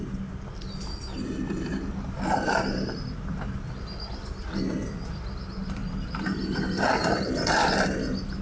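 Plastic toy truck being handled and tipped over on a hard floor, with a knock about two and a half seconds in and a cluster of knocks and scrapes near the end. Birds chirp faintly throughout, over a steady low hum.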